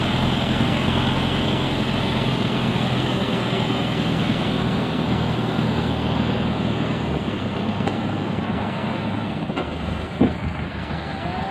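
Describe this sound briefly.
Diesel engine of a log-laden truck running steadily as it works through deep mud.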